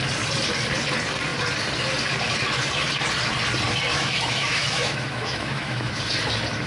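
Tomato sauce with ground pork and sliced hot dogs simmering in a pan, a steady sizzling and bubbling with crackles, over a steady low hum. The hiss thins a little about halfway through.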